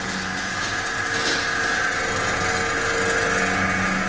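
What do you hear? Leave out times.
Single-screw snack pellet extruder running: a steady mechanical whirr over a low hum that comes and goes.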